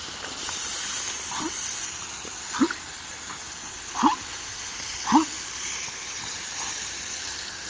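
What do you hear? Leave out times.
Garden hose spray nozzle hissing steadily.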